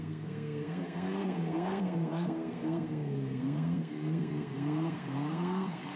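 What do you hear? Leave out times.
Suzuki Swift competition car's engine revving hard on a dirt track, its pitch rising and falling quickly again and again with throttle and gear changes.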